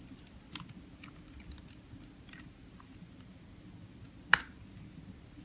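A few scattered light clicks, with one sharper, louder click about four seconds in.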